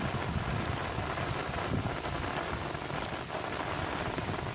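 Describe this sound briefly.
Heavy rain falling steadily, a dense hiss with scattered ticks of individual drops.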